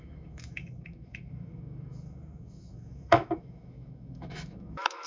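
Small clicks and knocks of makeup containers and tools being handled, over a steady low room hum. The loudest is a sharp double click about three seconds in. The hum cuts off abruptly near the end.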